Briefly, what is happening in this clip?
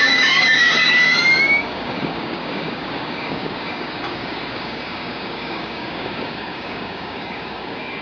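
Siemens Charger diesel-electric locomotive pulling a Coaster commuter train away from the platform.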